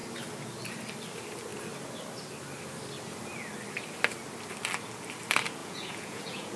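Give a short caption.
Doberman gnawing a raw chicken quarter bone, with a few sharp cracks and crunches between quieter chewing. A low buzzing hum comes and goes underneath.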